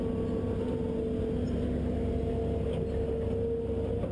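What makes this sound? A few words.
excavator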